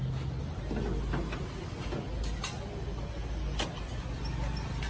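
Busy street ambience: a steady low rumble of traffic and engines, with occasional sharp clicks and clinks.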